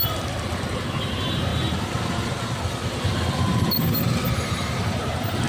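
Steady rumble of congested street traffic, heard from among the rickshaws, with a few faint clinks.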